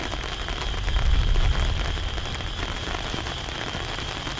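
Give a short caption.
Steady heavy rain falling on a tarp shelter and the surrounding ground.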